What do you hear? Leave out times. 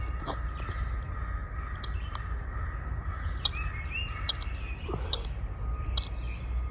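Woodland birds calling: short high chirps scattered throughout.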